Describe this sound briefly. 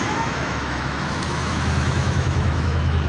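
Busy city street traffic: cars running past.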